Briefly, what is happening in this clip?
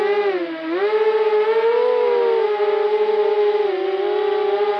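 Motors and propellers of a 250-size FPV quadcopter whining, heard through its onboard RunCam 2.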